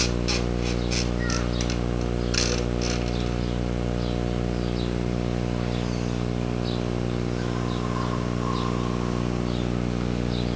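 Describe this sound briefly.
A steady electrical hum with many overtones runs under the scene.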